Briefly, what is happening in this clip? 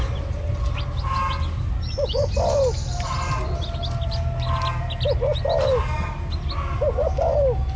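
Baby chicks peeping over and over while they feed, over a steady low hum.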